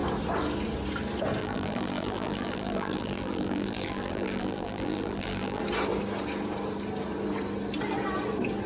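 Oil sizzling in several woks of bánh xèo (Vietnamese crispy pancakes) deep-frying in plenty of oil over gas burners. Metal ladles and spatulas clink against the woks a few times, over a steady low hum.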